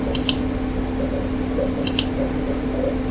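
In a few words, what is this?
mouse click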